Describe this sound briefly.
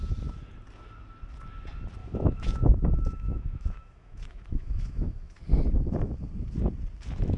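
Wind buffeting the microphone in gusts, with footsteps in snow.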